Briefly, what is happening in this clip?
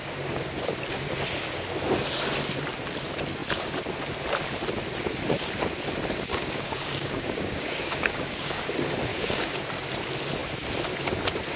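Boat moving over choppy lake water: wind buffeting the microphone and water splashing and slapping against the hull, over a low steady engine hum.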